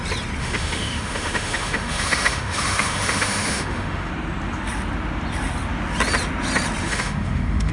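Drivetrain of a 1/16 scale WPL B36 Ural-4320 RC truck running, with a steady whine from its small brushed motor and gears. Spells of rapid clicking come in the middle as the rear prop shaft slips on the brass pinion shaft. A louder whir comes near the end.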